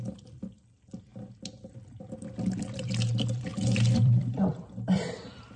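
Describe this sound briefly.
Water poured from a glass measuring cup over a head of lathered hair, splashing and draining into a kitchen sink as the shampoo is rinsed out, with hands rubbing the wet hair.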